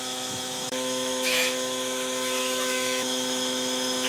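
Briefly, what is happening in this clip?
A steady electrical hum with a few brief light clicks and knocks as metal clamps are handled on a glued-up strip-laminated wooden chair leg.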